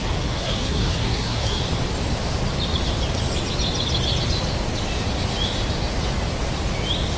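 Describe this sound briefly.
Outdoor ambience.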